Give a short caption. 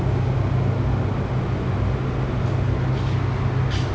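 A steady low hum over a wide even hiss.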